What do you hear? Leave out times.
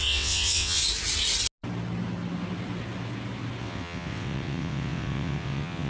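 Budgerigar chattering and warbling, a fast run of high chirps, clicks and squeaks.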